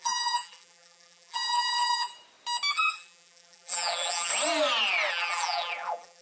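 Brushless motor on a BLHeli ESC sounding its beep tones as the battery is connected: a short beep, a longer beep, then three quick rising notes. Then the motor spins the propeller for about two seconds, with a whine that falls in pitch before it stops.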